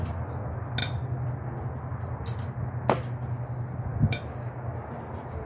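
Four sharp clicks or knocks at irregular intervals over a low, steady hum.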